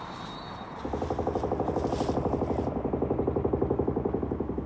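Mantis concrete demolition hammer pounding the concrete of a tall smokestack, a rapid, even run of blows that starts about a second in and stops abruptly near the end.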